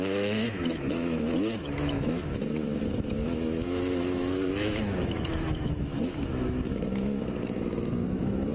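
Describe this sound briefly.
Dirt bike engine revving up and down again and again as the bike accelerates, eases off and accelerates along a dirt trail, heard from the rider's helmet.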